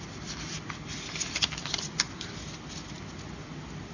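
Pokémon trading cards being shuffled through by hand, sliding against one another, with a quick run of short card snaps and clicks about halfway through.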